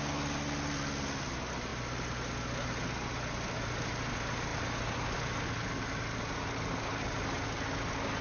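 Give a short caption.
Light aircraft's propeller engine running at low power, heard from inside the cockpit, during the landing rollout on a grass strip.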